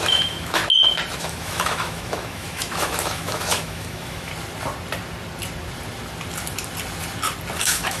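Fingers picking fries out of a paperboard fry carton and chewing, scattered small rustles and clicks over a low steady hum. About half a second in comes a sharp click with a brief high squeak, the loudest sound.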